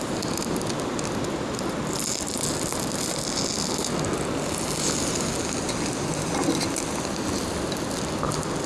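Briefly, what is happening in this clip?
Camp cooking and table sounds: scattered clicks and taps of utensils.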